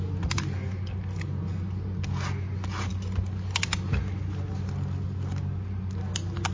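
Cardboard trading-card hobby box being opened by hand: scattered scrapes, rustles and light clicks of cardboard and wrapping, over a steady low hum.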